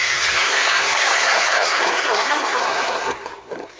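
StrikeMaster Lithium 40V electric ice auger boring a hole through about ten inches of lake ice: a loud, steady cutting noise from the blades chewing through the ice, which stops a little after three seconds in.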